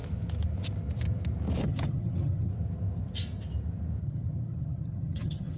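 Honeywell Sutton 52-inch ceiling fan running: a steady low hum with scattered light clicks and ticks.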